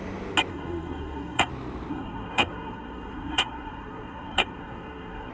Mechelen, Belgique - Red light
On a quite busy street, red light indicates to pedestrians they can cross. The sound is adaptative to the traffic noise. If there's few cars, the red light produces few sound, and conversely.
Mechelen, Belgium, 21 October 2018